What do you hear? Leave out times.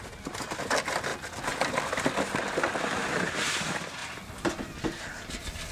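Live crawfish tumbling out of an aluminium strainer basket into a plastic cooler.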